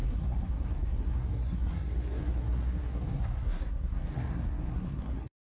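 Steady low rumble of a car's engine and tyres on the road, heard from inside the cabin while driving. The sound cuts out abruptly for a moment near the end.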